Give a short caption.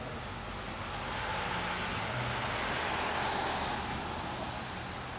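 A car passing on the street.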